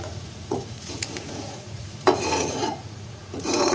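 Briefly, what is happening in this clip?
A spatula scraping fried onion slices across a frying pan and lifting them out, in a run of scraping strokes with a few sharp knocks against the pan.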